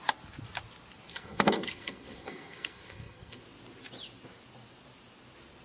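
A truck's cab door being opened: a few sharp clicks from the handle and latch, then a louder clunk a little under one and a half seconds in, and a few lighter knocks as someone gets in.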